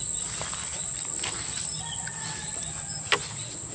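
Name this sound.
rooster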